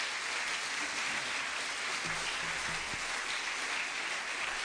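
A large audience applauding, a dense and steady clapping that holds at an even level.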